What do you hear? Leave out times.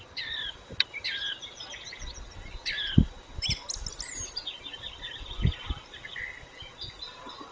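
Small songbirds chirping and singing in pine forest.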